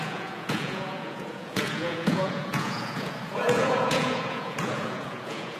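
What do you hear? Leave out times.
A basketball bouncing on a wooden gym floor during play, with many short sharp hits scattered through, under indistinct voices of players calling out.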